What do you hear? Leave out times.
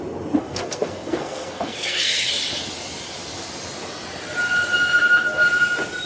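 Heritage electric tram running along the track, with occasional clicks from the wheels on the rails. The wheels squeal on the curve.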